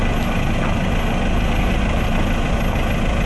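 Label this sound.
car engine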